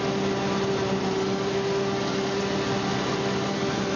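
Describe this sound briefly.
Claas self-propelled forage harvester working through standing maize: a steady drone of engine and chopping machinery with a constant humming tone.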